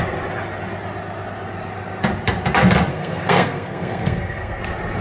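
Metal baking tray sliding along the runners of a Zanussi oven, with a few scrapes and clunks about two to three and a half seconds in. A steady low hum runs underneath.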